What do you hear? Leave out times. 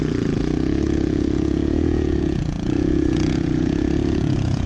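Small Kawasaki dirt bike engines running at a steady part throttle, with small rises and falls in revs.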